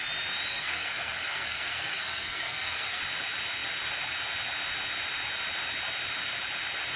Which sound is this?
reading software off of DVD, hard drive noises, light fan noises, mouse clicks
Inserting, reading, launching a program, and ejecting a DVD-R in a USB disc drive (repackaged "hp DVDRAM GU90N" laptop drive) with the occasional rumble of a 2TB 7200RPM internal hard drive (in an enclosure) and mouse clicks. computer fan may be audible in background. Contains seek noises.
recorded on Blue Yeti in omnidirectional mode and denoised in RX 8 (drive whine re-enhanced though as noise removal made it quieter)
Labels added to audio in FL Studio Edison
cd, cd-r, cdr, cd-rom, cdrom, click, computer, denoised, disc, disc-drive, disk, disk-drive, drive, dvdr, fan, hard-drive, hdd, hp, motor, mouse, mouse-click, vibrating, yeti